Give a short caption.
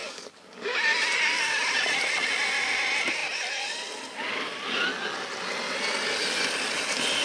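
Traxxas TRX-4 RC crawler's electric motor and geared drivetrain whining, the pitch rising and falling with the throttle.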